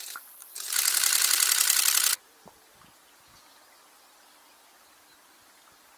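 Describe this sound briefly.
Camera shutter firing in a rapid continuous burst.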